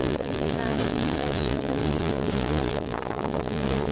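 Engine of a motorized outrigger boat (bangka) running steadily under way, with wind buffeting the microphone.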